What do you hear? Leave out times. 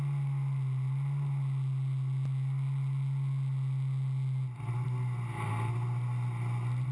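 Sea-Doo personal watercraft running at speed, its engine a steady drone whose pitch dips and climbs back several times as it crosses waves. Water splashes sharply at those moments.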